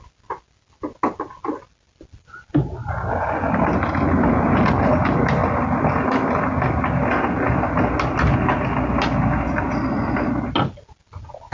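HO scale model locomotive running along the track pulling two freight cars: a steady motor and wheel whir with quick clicks from rail joints and turnouts, beginning about two and a half seconds in and stopping abruptly about ten and a half seconds in. A few sharp clicks follow near the end, with light ticks before the train starts.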